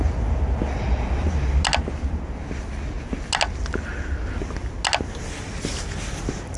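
Three sharp double clicks, evenly spaced about a second and a half apart, over a low steady rumble.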